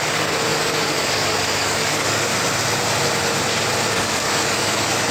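4x4 farm tractor engine running steadily, pulling a feed wagon, with a faint whine that comes and goes.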